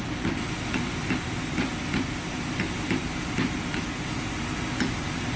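Steady loud drone of running ship's machinery, with sharp metal taps about twice a second as a pipe used as a drift knocks a new bearing down into the purifier coupling housing.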